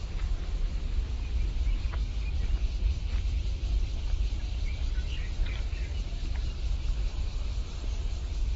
楊梅市富岡里, Taoyuan County - in the Abandoned factory
in the Abandoned factory, Birdsong sound, Cicadas sound, Traffic Sound, Far from the Trains traveling through
Yangmei City, Taoyuan County, Taiwan, 6 August 2014